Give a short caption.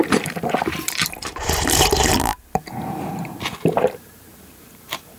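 Close-miked eating sounds of pork and rice soup: chewing, slurping of broth and the spoon scraping and knocking in a porcelain bowl.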